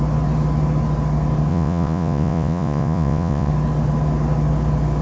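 Steady low machine hum, with a thin steady whine above it, that cuts off abruptly near the end.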